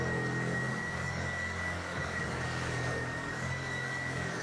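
Cordless power saw running steadily, its blade cutting through timber with a high motor whine. The blade cuts freely without binding, a sign that the timber is no longer under load now the steel beam carries it.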